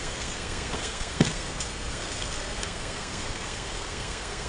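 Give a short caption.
Steady low wind rumble on the microphone.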